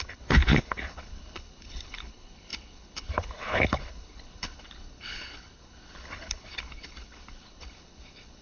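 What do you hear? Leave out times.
Ice climbing tools striking into frozen waterfall ice.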